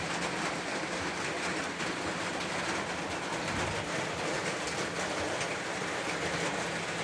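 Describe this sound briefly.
Heavy rain falling steadily: a constant, even rush of rain that does not let up.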